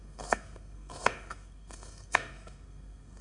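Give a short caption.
Knife slicing shallots on a wooden cutting board.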